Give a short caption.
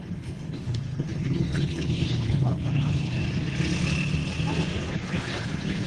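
Steady low road and engine noise heard from inside the cabin of a Honda Elevate as it drives along a street.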